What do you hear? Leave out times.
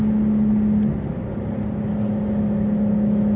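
Dodge Charger V6 and its tyres heard from inside the cabin while cruising at highway speed: a steady drone with a strong low hum that breaks off briefly a few times.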